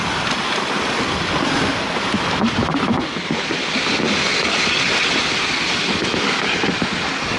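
Dog sled moving over a packed snow trail: a steady hiss of the runners on snow with wind on the microphone, and a few short knocks or creaks, a cluster of them about two and a half seconds in.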